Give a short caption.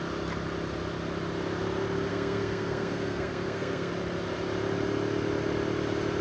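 A motor vehicle's engine drones steadily over road noise while driving.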